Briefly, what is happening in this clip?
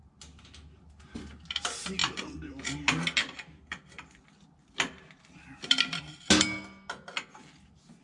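Hand ratchet tightening fasteners on the generator's fan housing: short runs of ratchet clicks and clinks of tool on metal.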